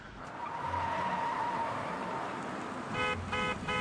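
A car's engine and tyre noise rises as it drives, then a car horn gives three short honks about half a second apart near the end.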